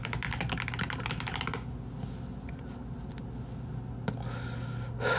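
Fast typing on a computer keyboard: a quick run of key clicks that stops about two seconds in. One more lone click follows later, then a brief hiss near the end.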